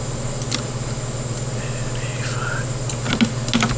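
Scattered computer keyboard key presses and mouse clicks, with a quick run of several clicks near the end, over a steady low hum.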